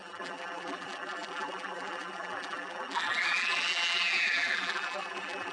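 Hankyu 1000 series electric train running, with a steady rush of noise. About three seconds in, its IGBT-VVVF inverter whine rises in pitch and then falls back over roughly two seconds.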